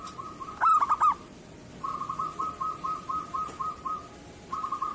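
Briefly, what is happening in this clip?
Zebra dove (perkutut) singing.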